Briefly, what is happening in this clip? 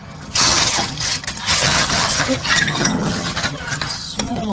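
Gloved hands rummaging through trash in a dumpster: plastic bags crinkling and cardboard and loose debris shifting, in irregular bursts with sharp knocks.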